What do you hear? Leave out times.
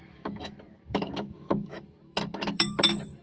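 Irregular metal clicks and knocks as an excavator bucket tooth is worked onto its adapter and pinned, over a low steady hum.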